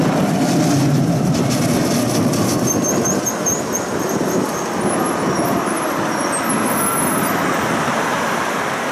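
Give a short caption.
Electric tram running, heard from inside the car: a steady hum of motors and wheels on the rails, easing off in the later part as it slows for a stop, with a faint high whine over it.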